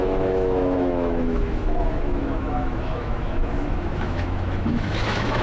british motorcycle grand prix 2022 ... moto three free practice one ... zoom h4n pro integral mics ... on mini tripod ...